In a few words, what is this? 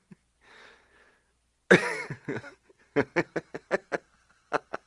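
dog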